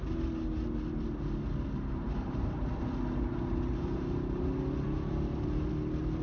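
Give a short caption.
Car engine heard from inside the cabin during a fast track lap, its revs repeatedly climbing and dropping through gear changes and braking, over steady road and wind noise.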